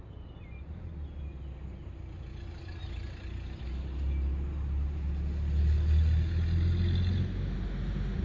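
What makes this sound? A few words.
rumble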